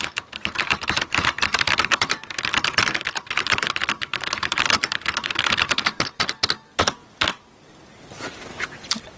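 Fast typing on a Videonics-branded Cherry G80-series mechanical keyboard: a rapid stream of clicky keystrokes, which thins to a couple of separate key presses about seven seconds in and then stops.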